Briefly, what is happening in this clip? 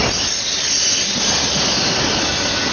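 Freight train of enclosed autorack cars rolling past close by: steady, loud noise of steel wheels running on the rails, with much of the sound high-pitched.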